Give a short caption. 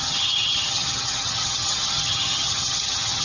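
Sliced onions frying in hot oil with garlic, dried chilli and cumin.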